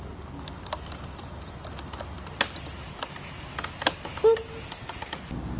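Plastic roof-rail bolt covers being fitted and pressed into place on the rail: a string of scattered light plastic clicks and taps, irregularly spaced. A low rumble comes in near the end.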